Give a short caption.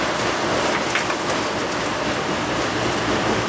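Cabin noise of a route bus driving on a snow-covered road: the engine running and the tyres on packed snow, with small rattles and clicks.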